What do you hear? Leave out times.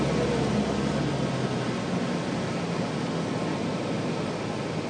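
Steady cabin drone of a propeller-driven high-wing light aircraft in flight: engine and propeller noise over rushing air.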